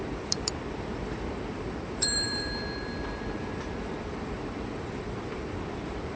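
Two quick mouse clicks, then a single bright notification-bell ding about one and a half seconds in that rings on and fades over a second or so, over the steady low rumble of a moving walkway.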